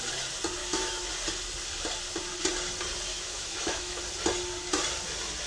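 Onions frying in oil in a large stainless-steel pot, stirred with a long metal ladle: a steady sizzle with repeated clanks as the ladle strikes the pot, each leaving a short metallic ring. The onions are fried to medium brown, the base for nihari.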